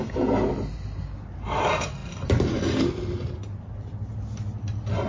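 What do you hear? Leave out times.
An old brush axe, iron head on a wooden handle, handled on a steel workbench: several sharp knocks as it is set down and turned over, with stretches of rubbing and scraping between them.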